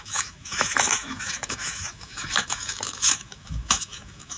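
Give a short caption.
Thin origami paper rustling and crinkling in the hands as it is folded and creased, in short irregular bursts with small crisp clicks.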